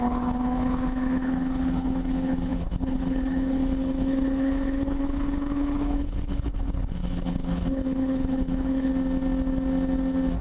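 Nissan 350Z track car's V6 engine heard from inside the cabin, pulling hard with its note climbing steadily, then dropping as it shifts up about five and a half seconds in. Near the end it comes off the throttle and gives a quick rising rev blip on a downshift while braking for a corner.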